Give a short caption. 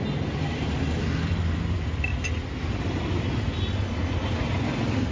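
Street traffic: a steady low rumble of passing vehicles.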